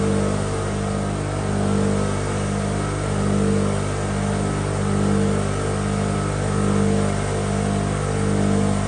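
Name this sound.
bench grinder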